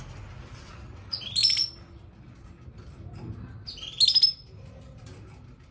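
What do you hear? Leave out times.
Lovebird calling.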